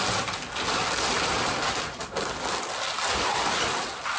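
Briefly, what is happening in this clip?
Clear plastic packaging bag crinkling and rustling as it is handled and pulled open.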